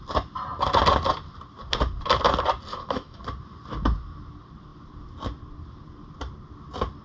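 Netherland Dwarf rabbit scratching and tearing at a corrugated cardboard scratcher, sounding muffled through the camera's case. There are two dense bursts of crunching and ripping about a half and two seconds in, then single scrapes every second or so.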